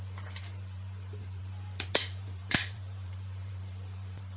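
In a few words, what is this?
cookware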